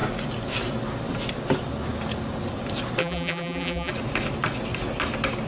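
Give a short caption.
Small Phillips screwdriver working tiny screws out of a graphics card's heatsink assembly. Scattered light clicks and small metallic clinks come from the tools and screws against the metal and the desk, with three louder clinks spread through it.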